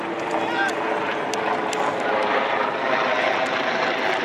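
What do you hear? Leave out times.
Steady drone of a propeller aircraft's engine, holding one even pitch.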